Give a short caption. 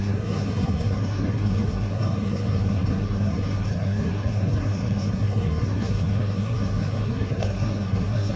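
Steady low hum of a kitchen appliance's fan motor running.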